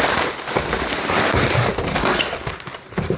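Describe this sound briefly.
A cardboard shipping box being opened by hand: packing tape is picked at and slit, and cardboard flaps rustle and scrape. The box is handled with irregular clicks and knocks and a low thump, and an inner cardboard box is lifted out.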